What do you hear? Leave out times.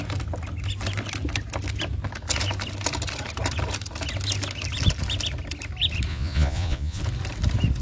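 Ducklings peeping now and then while they feed, with a busy patter of quick clicks from bills pecking and dabbling at the dish and small feet on the plastic mesh floor.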